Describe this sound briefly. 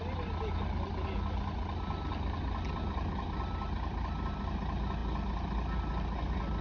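Articulated single-deck bus reversing.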